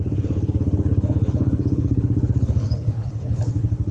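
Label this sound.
engine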